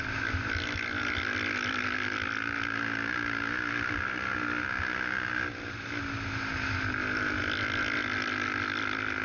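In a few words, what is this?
ATV engine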